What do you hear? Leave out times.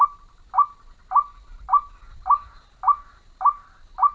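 White-breasted waterhen call.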